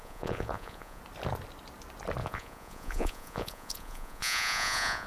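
A person gulping beer from a can close to the microphone, about seven swallows over four seconds, followed by a breathy 'ahh' exhale of about a second.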